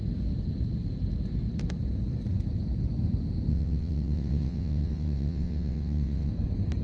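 Steady low rumble of engines and airflow inside an airliner cabin on approach with flaps extended, with a thin steady high whine throughout. A few faint clicks come about one and a half seconds in and again near the end.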